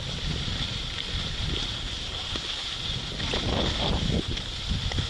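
Wind rumbling on the microphone while moving fast downhill, over a steady hiss of skis sliding on groomed snow, with a rougher scraping stretch about three and a half seconds in.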